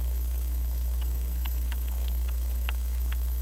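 A steady low electrical hum, with faint scattered clicks of small brass clock parts and taper pins being handled on the movement.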